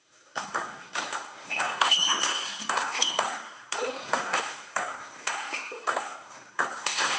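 A fast table tennis rally: the ball clicking off the paddles and bouncing on the table, about three sharp knocks a second, each with a short ring and echo from the large hall.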